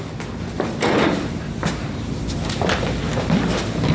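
A few scattered knocks and scuffs from people moving about and handling gear, about four in all, over a steady low room hum.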